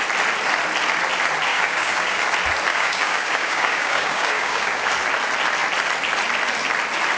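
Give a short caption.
A large audience applauding steadily and at length.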